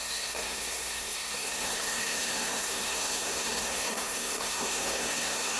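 Craftsman cordless drill running steadily as it drills through the diffuser base plate's mounting holes. It gets louder about one and a half seconds in and stops a little before the end.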